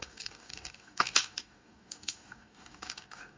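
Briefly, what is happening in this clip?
Small metal parts of an Abu Garcia Ambassadeur 5500C baitcasting reel and a small screwdriver clicking and clinking against each other and the steel parts dishes as the reel is taken apart by hand. The taps come irregularly, singly and in short clusters, with quiet gaps between.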